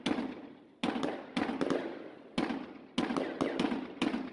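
Aerial fireworks bursting overhead in a rapid, irregular series of sharp bangs, about three a second, each with a short echoing tail.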